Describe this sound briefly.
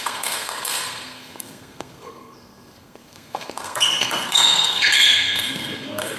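Table tennis ball clicking sharply off rackets and the table in quick runs of hits, in a large hall.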